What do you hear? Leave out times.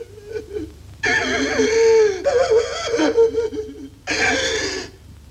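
A person's high voice making breathy, rapidly pulsing non-speech sounds in three stretches.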